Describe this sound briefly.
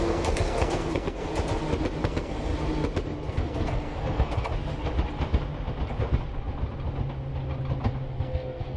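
Toyama Chihō Railway electric train approaching and passing close by, wheels clattering over the rail joints.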